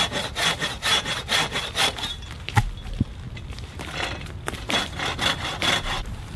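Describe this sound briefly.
Hand pruning saw cutting through a tree branch in quick back-and-forth strokes.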